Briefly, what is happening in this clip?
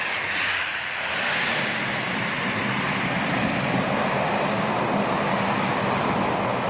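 Twin-engine turboprop aircraft landing.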